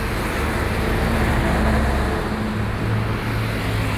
Sec., Zhonghua Rd., Neili - traffic noise
Through a variety of vehicle, Sony Pcm D50+ Soundman OKM II